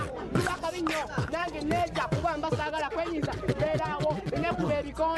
Sharing Youth Centre, Nsambya, Kampala, Uganda - Breakdance Project Uganda - beat boxing...
…after a day of making recordings with members of the Breakdance Project Uganda and its founding director, Abraham ‘Abramz’ Tekya, I catch up with a group “relaxing” in freestyle “beat boxing”…